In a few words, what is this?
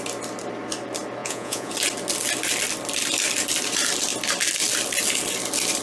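packaging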